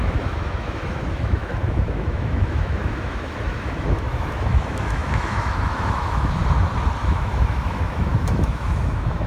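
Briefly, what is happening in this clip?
Wind buffeting the microphone of a camera on a moving electric bike: a loud, uneven low rumble.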